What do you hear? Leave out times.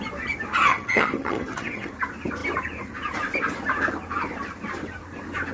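A large flock of white broiler chickens clucking and chirping all at once, a dense, continuous chatter with a few louder calls standing out now and then.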